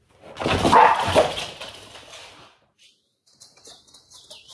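A Pembroke Welsh Corgi barks about a second in as her toy is thrown. Near the end come faint, quick clicks, her claws on the hardwood floor as she trots back with the toy.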